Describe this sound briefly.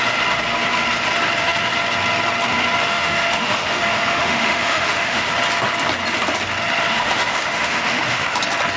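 Proctor-Silex electric ice cream maker's motor running steadily, turning the canister. Ice is poured from a bag into the bucket.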